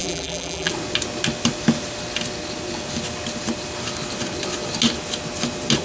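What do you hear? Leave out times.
Scattered small clicks and taps of metal parts and a screwdriver as the sheet-metal gearbox of a Lionel 182 toy crane is worked apart by hand.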